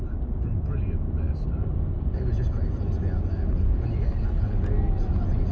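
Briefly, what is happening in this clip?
Car driving at motorway speed, heard from inside the cabin: a steady low rumble of road and engine noise.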